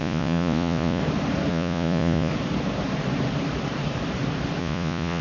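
Steady low hum with an even hiss inside a car cabin, the background noise of the car's running engine or ventilation, holding level without change.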